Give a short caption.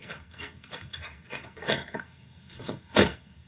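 Sporadic small clicks and taps from work on a laptop hard drive and its metal mounting bracket: tiny screws being undone with a precision screwdriver, and small metal parts handled and set down on a work mat. The sounds are faint.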